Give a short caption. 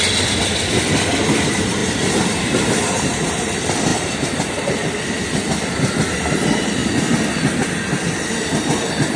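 Amtrak GE P42DC diesel locomotive approaching and passing at speed, its engine growing louder.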